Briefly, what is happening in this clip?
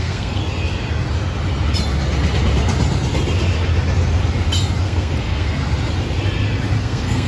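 Double-stack intermodal freight train's container well cars rolling past: a steady low rumble of steel wheels on rail, with a few sharp clicks.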